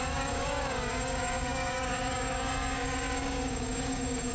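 Small quadcopter's Emax 2204 2300 kV brushless motors and 6-inch props hovering low in altitude hold: a steady buzzing whine that rises briefly in pitch about half a second in, then settles.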